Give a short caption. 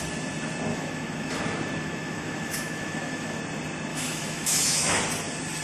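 Toilet paper and kitchen towel converting line running: a steady mechanical rumble and hum from its rollers and drives.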